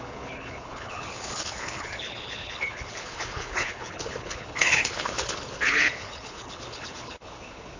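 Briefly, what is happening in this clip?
Waterfowl calling.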